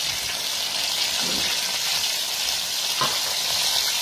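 Flour-coated cauliflower florets deep-frying in hot oil in an electric deep fat fryer: a steady sizzle, with a couple of faint pops. The coating is mid-fry, already crisp but not yet golden.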